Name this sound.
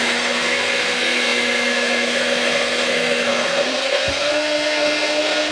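immersion blender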